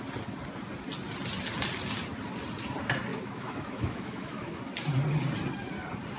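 Several puppies scuffling and playing on a fabric dog bed: rustling with scattered light clicks and jingles, busiest around one and a half seconds in and again about four and a half seconds in.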